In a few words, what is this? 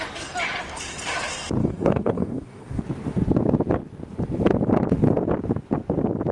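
speech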